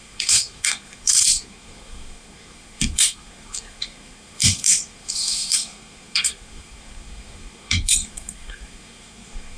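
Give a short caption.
Irregular small clicks, taps and knocks of hands and tools working on the opened plastic body of a Samsung Galaxy A10 smartphone as internal parts are lifted out and set down.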